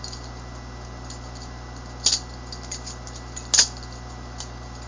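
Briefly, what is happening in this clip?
A butterfly knife being flipped and spun in the hand, its handles clacking shut and open in sharp, irregular clicks, some in quick pairs, over a steady low hum.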